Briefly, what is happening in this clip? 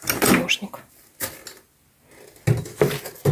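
A few dull knocks and thumps of things being handled and moved about on a painting table.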